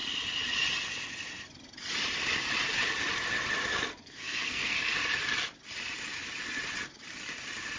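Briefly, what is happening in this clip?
Wood lathe running while a turning tool cuts into the spinning wood in repeated strokes. Each cut has a high whine and starts and stops with short pauses between strokes.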